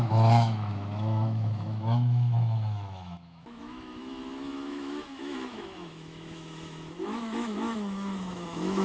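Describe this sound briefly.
Rally car engines revving hard on a gravel stage, the pitch climbing and dropping again and again with gear changes and lifts off the throttle. Three passes are joined by abrupt cuts.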